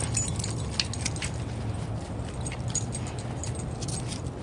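Light metallic jingling with scattered small clicks, over a steady low rumble.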